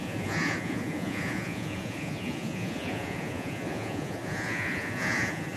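Birds calling in the background: a short call at the start and another about half a second in, then three in a row near the end, with faint chirps in between. A low steady hum runs underneath.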